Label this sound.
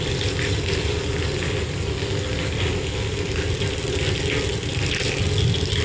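water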